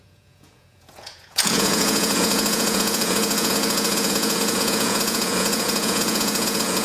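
A 1/5-scale RC car's small two-stroke gasoline engine starts about a second in, runs steadily, then cuts out near the end when the remote kill switch kills the ignition. A high-pitched buzzer then starts, signalling that the engine is killed.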